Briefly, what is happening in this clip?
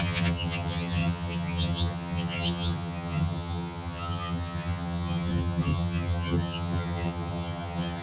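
A flock of ducks and other waterbirds calling on a wetland: many short, repeated high-pitched calls overlapping throughout.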